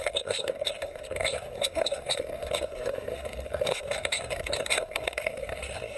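Mountain bike ridden fast along a dirt singletrack: steady running noise of the tyres on the trail, broken by frequent short rattles and knocks as the bike jolts over bumps.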